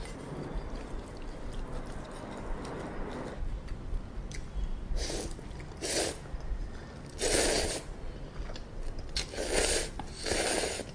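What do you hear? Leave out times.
A person eating Shin Ramyun instant noodles.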